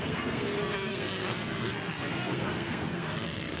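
Motocross bikes running on the dirt track, their engines blending into a steady drone with a held, slightly wavering pitch.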